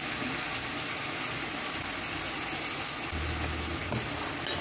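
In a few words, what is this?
frying food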